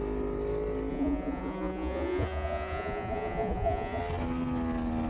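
Yamaha R1 sportbike's inline-four engine under hard acceleration. It climbs in pitch, drops at an upshift about two seconds in, and climbs again through a wheelie. Near the end it eases off and holds steady, with wind rushing over the helmet microphone.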